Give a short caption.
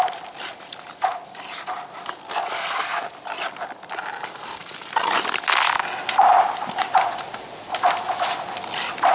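Ice skate blades stroking across new black ice about 45 mm thick.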